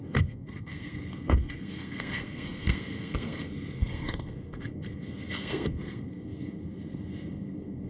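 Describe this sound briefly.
Cabin noise of a 2022 Ford F-150 Lightning electric pickup on the move: a steady low road and tyre rumble, with no engine sound, broken by scattered sharp clicks and knocks.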